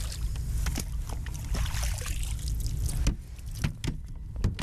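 Water splashing as a released tautog drops off a measuring board into the sea, then knocks and clatter of the hard plastic measuring board being handled and laid down in the kayak, over a steady low rumble.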